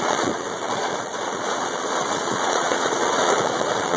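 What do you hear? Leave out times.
Rushing noise of skiing downhill: wind buffeting the microphone and skis hissing and scraping over packed snow.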